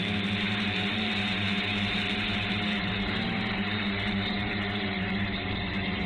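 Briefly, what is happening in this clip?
Dromida Vista quadcopter's motors and propellers humming steadily at flight speed, heard up close from the camera mounted on the drone.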